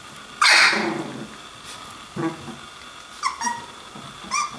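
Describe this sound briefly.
Three-week-old Wäller puppies vocalising at play.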